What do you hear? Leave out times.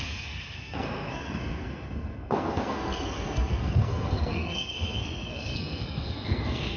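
Badminton shoes squeaking repeatedly on an indoor court floor during a doubles rally, in short high squeals of changing pitch.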